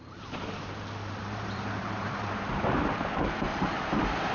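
Street traffic noise fading in, with a vehicle engine's steady low hum, then irregular knocks and clatter from about two and a half seconds in.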